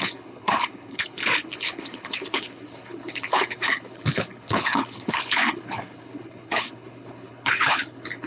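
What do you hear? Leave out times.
Plastic trading-card pack wrapper and box packaging being crinkled and torn open by hand, in many short, irregular crackling bursts.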